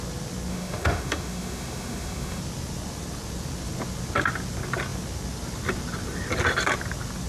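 Piano-key buttons of an Optimus stereo cassette tape deck clacking as they are pressed. There is a sharp clack about a second in, then a double click around four and a half seconds in as the eject key pops the cassette door. Near the end comes a short plastic rattle as the cassette is pulled out, all over a low steady hum.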